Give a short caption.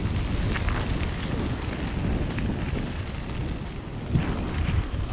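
Wind buffeting the microphone during a bike ride.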